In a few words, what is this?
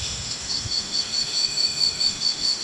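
insects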